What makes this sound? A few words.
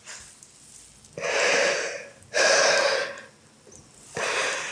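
breathing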